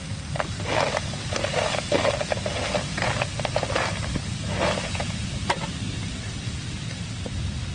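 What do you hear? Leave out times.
Cockles sizzling steadily in a frying pan on a portable gas stove.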